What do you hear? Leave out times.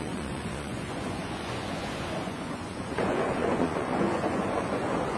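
Heavy storm surf breaking against a sea wall: a continuous loud rush of crashing waves and spray.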